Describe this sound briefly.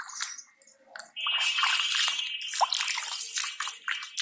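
Hands squelching and splashing in shallow muddy water: scattered short wet slaps and clicks.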